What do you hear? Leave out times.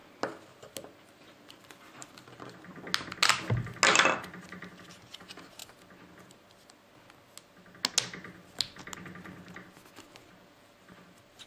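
Handling noise from a small Orbiloc Dual safety light and its rubber mount being worked by hand on a tabletop.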